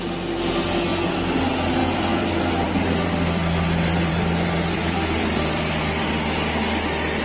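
Farm tractor's diesel engine running steadily under heavy load while hauling a trolley of stone slabs, strained enough that its front wheels lift off the ground.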